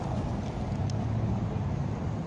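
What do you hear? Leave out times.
Steady city street noise of traffic going by, with some wind on the microphone.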